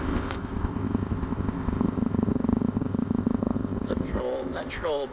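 Supermoto motorcycle engine running at a steady cruise, heard from a helmet camera with wind noise; the engine note settles into a strong even hum about one and a half seconds in. A single sharp click comes just under half a second in.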